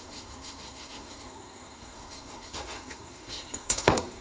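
Knife trimming lemon slices on a plastic cutting board: faint scraping with a few small taps, then a couple of sharper knocks near the end as the knife is set down and the pieces handled.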